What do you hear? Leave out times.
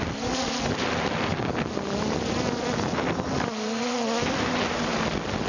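3DR Solo quadcopter's motors and propellers humming loudly, heard from its own on-board camera.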